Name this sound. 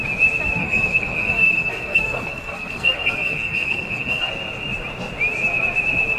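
whistle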